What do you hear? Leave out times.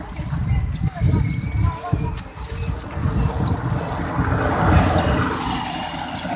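Wind buffeting a handheld phone's microphone while riding a bicycle along a street, an uneven low rumble.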